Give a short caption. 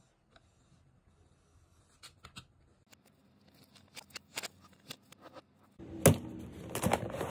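Paper pattern sheets handled on a cutting mat: scattered light taps and rustles, with shuffling and sliding of the sheets.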